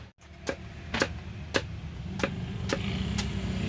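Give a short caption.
Machete chopping the husk of a young green coconut on a wooden block.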